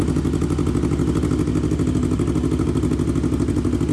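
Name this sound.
motorcycle engine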